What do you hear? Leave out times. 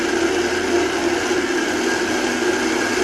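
High-speed countertop blender running steadily as it blends a liquid latte drink, a motor hum under a wide whirring hiss.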